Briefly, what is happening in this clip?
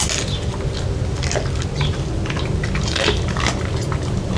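German Shepherd mix chewing raw and dehydrated dog food out of a glass bowl, with scattered clicks and clinks of teeth and food against the glass.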